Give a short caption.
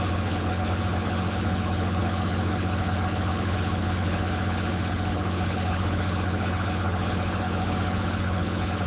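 Riverboat engine running steadily under way: a constant low drone that never changes.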